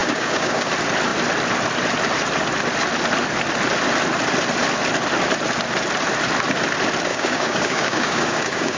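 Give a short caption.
Churning, aerated water in a fish-transport tank full of trout.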